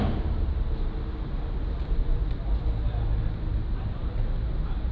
At the airport, An old cleaning staff, Whistling, Traffic Sound